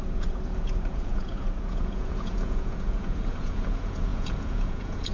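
Steady low rumble of a car driving at road speed, heard from inside the cabin, with a few faint clicks scattered through it.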